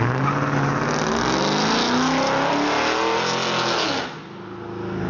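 Pickup truck engine and exhaust accelerating, the engine note climbing steadily. About four seconds in it eases off briefly, then builds again.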